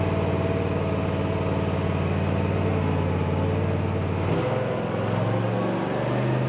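Cub Cadet Ultima ZT1 zero-turn mower's gasoline engine running steadily at half throttle, just after being started. About four and a half seconds in, its pitch shifts slightly higher as the engine speed changes.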